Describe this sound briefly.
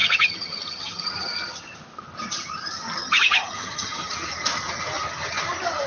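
Young myna giving short, harsh, raspy calls, about six spaced through the stretch, some as quick double or triple pulses.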